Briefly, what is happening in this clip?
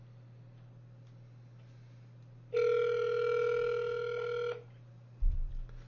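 Telephone call being placed on speaker: the last few touch-tone dialing beeps.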